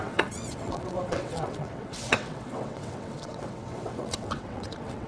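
Tableware clinking: a few sharp clicks of chopsticks and plates, the loudest about two seconds in, with chewing between them.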